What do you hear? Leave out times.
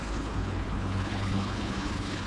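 Road traffic going by: a steady rumble of engines, with the hiss of cars and trucks swelling and fading as several pass close.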